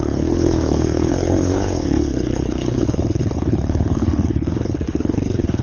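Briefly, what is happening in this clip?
Dirt bike engine ridden off-road, revving up and down as the throttle opens and closes.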